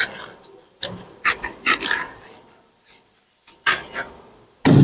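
Whiteboard duster wiping a marker board in a series of short, faint rubbing strokes. A brief louder sound comes near the end.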